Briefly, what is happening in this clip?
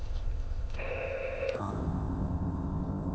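Steady low rumble of a car's engine and road noise, heard inside the cabin through a dashcam while driving in traffic.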